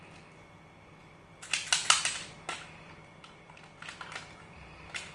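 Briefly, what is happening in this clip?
Plastic candy-filled toy bicycles and a toy motorcycle being handled: scattered sharp clicks and taps of hard plastic, with three short bursts of rapid rattling as the small candies inside the clear plastic wheels are shaken.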